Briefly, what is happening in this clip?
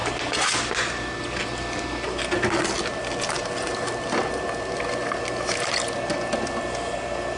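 Anova sous vide circulator running with a steady hum in the water bath.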